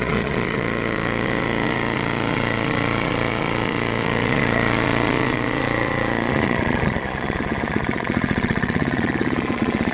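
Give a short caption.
Tecumseh H30 single-cylinder flathead four-stroke engine pull-started with its recoil cord. It catches at once and runs steadily while it warms up for carburetor adjustment.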